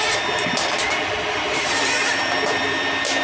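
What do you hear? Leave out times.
Handling noise from a 3D printer's gantry: scattered small clicks and rubbing as hands work the plastic carriage and belt parts.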